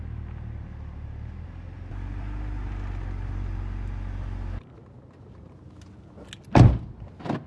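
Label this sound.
car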